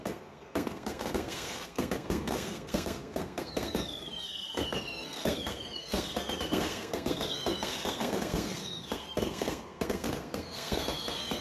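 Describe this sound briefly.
Fireworks display: a dense, continuous run of bangs and crackling bursts, with short high whistles that fall in pitch, heard again and again.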